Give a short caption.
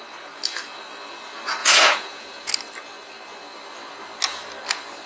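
About six short, sharp clicks and knocks from handling a TV's LED backlight strip and tweezers while the replacement LED sits on melted solder.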